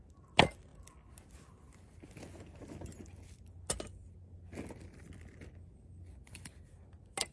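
Camping gear being handled: rustling and crinkling, broken by a few sharp clicks or knocks, the loudest about half a second in and others near the middle and near the end.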